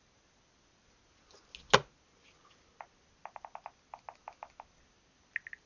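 Typing on a smartphone: runs of quick, light key clicks, about eight a second, with one sharper click about two seconds in.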